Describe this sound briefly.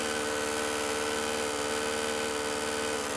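Briggs & Stratton engine on a 1995 Powr Kraft self-propelled push mower: a couple of tugs on the pull-cord starter.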